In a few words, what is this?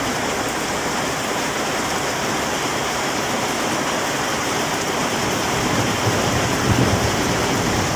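rain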